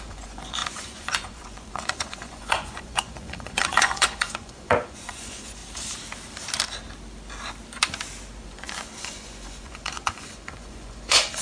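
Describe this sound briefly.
Olympus Superzoom 80G 35mm compact film camera being handled: scattered sharp plastic clicks and taps from its body and sliding front cover under the fingers, some in quick little clusters, with soft rubbing between.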